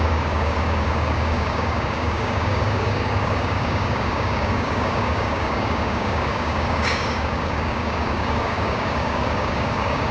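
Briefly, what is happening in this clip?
Steady low background rumble, with three sharp metallic clinks from work on a stripped-down engine block.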